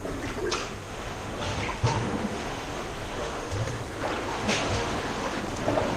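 Kayak paddle strokes in water: steady dripping and trickling off the blades, with a few sharper splashes as the blade dips in, inside a flooded steel ship hull.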